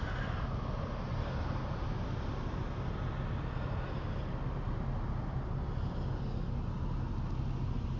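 Steady low rumble of motor vehicle noise, with no distinct events and an even level throughout.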